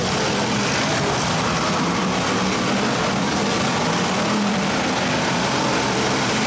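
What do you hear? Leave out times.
Several demolition derby cars' V8 engines running and revving together as the cars push and ram each other, a loud, continuous sound whose engine tones keep rising and falling.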